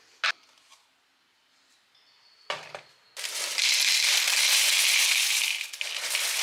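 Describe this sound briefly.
Dry cereal flakes poured into a plastic bowl.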